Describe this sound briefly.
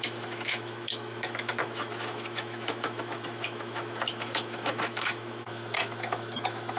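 Scattered, irregular metal clicks and clinks of a screwdriver and hands working on a plastic rocking horse's steel frame and fittings during disassembly. A steady low hum runs underneath.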